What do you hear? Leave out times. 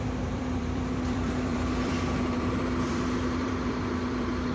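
Heavy diesel truck engines idling: a steady, unbroken low hum.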